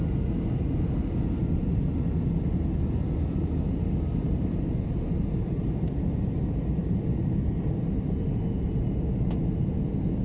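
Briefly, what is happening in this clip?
Jet airliner's engines and airflow heard inside the cabin: a loud, steady rumble.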